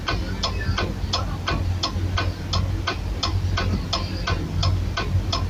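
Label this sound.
ticking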